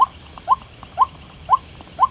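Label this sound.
waterhen call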